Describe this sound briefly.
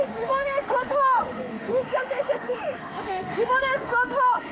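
Speech: a woman addressing a crowd through a microphone, with crowd chatter around her.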